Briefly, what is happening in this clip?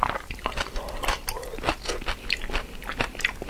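Close-miked biting and chewing into a frozen peach, dense with small wet clicks, with a few longer sucking sounds at the juicy flesh.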